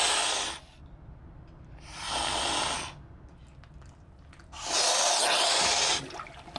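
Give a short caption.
Water splashing at a boat's side as young mute swans dart at food held out by hand.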